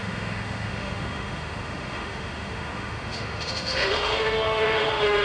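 Electric drive of the level-crossing barriers whirring for about a second and a half as the booms start to lift, a steady tone with a broad whir over it. It is preceded by a few short high chirps, over a low steady background rumble.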